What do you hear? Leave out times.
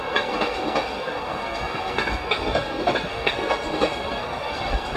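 LNER InterCity 225 electric express train running past at speed, its wheels clattering rapidly over rail joints and pointwork, with one louder knock part way through.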